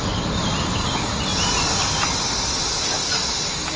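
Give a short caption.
Steam tank locomotive running slowly with a train of wagons over a steady low rumble.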